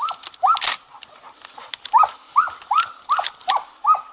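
A French Pyrenean braque hunting dog whining over and over, about ten short high whines that rise and fall, coming in quick runs. A single sharp click sounds about half a second in.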